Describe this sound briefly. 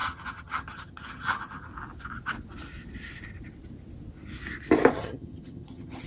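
Handling of a small cardboard keycap box and its foam insert: soft rubbing and scraping of card and foam with scattered small ticks.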